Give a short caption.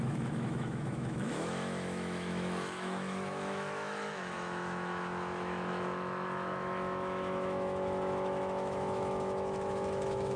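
Drag-racing cars running hard down the strip.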